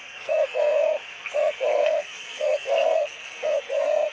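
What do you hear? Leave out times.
Spotted dove cooing.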